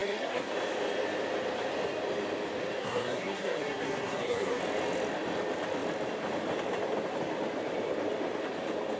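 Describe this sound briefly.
Freight train cars rolling past close by.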